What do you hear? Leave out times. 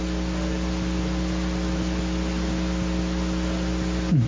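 Steady electrical mains hum from the recording chain.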